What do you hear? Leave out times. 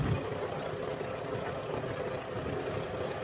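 Inboard engine of a motorized outrigger boat (bangka) running steadily while under way, mixed with the rush of wind and water.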